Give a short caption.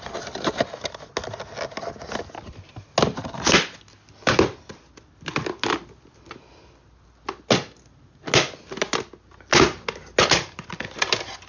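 Plastic VHS cassettes and clamshell cases being handled on a wooden surface: a string of sharp clicks and knocks as they are tapped, set down and moved.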